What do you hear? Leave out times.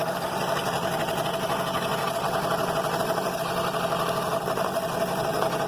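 Scroll saw running steadily, its reciprocating blade cutting a bowl ring at an angle out of a wooden blank along the pattern line.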